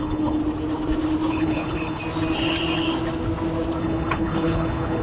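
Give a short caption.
Road traffic heard while riding an electric scooter.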